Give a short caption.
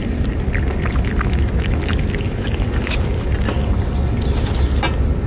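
Stray cats eating wet food from a metal dish, with scattered small clicks of lapping, chewing and paws, over a steady high insect drone and a low background rumble.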